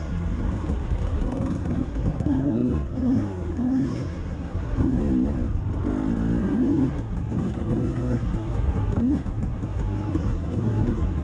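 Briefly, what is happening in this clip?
Dirt bike engine ridden hard on a muddy track, the throttle opened and shut again and again.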